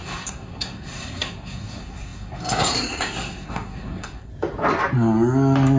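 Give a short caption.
Vintage 1979 Tusc JT450 amplifier and 4x12 cabinet humming steadily at idle, with faint handling clicks. An instrument cable is being plugged into channel two's input.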